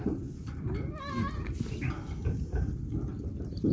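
A young goat kid bleating, one wavering call about a second in and a short one soon after.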